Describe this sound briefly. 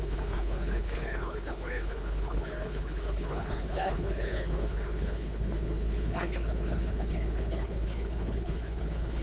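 Steady engine drone and road rumble of a moving truck, heard from its open back, with voices talking now and then in the background.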